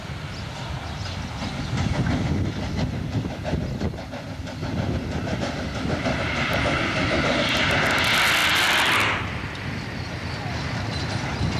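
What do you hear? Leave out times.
Narrow-gauge train running, its wheels knocking irregularly over the rail joints.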